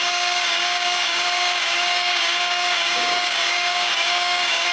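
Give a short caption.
Motor-driven grease gun running in three runs, a long one, a brief burst and a longer one, each spinning up and winding down, pumping grease into the upper and lower ball joint grease fittings of a rebuilt front end. Its steady motor whine pulses slightly with the pump strokes.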